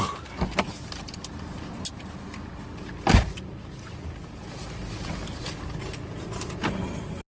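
Small handling noises inside a car, with a single sharp knock a little before halfway. Paper bag rustling near the end, after a brief dropout in the sound.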